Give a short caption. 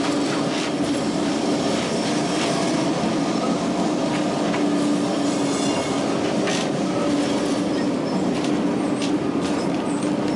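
Old electric tram running along its rails, heard from inside the car: a steady low hum under the noise of the wheels on the track, with scattered clicks and rattles.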